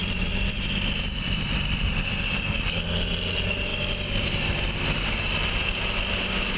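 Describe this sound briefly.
John Deere 8520 tractor's diesel engine running steadily as it drives past pulling a Horsch seed drill: a low engine drone with a strong, steady high whine over it. The sound starts and ends abruptly.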